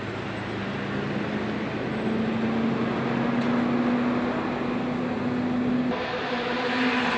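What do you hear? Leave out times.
A steady engine drone that grows louder and rises a little in pitch.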